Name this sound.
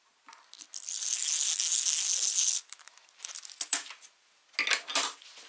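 drill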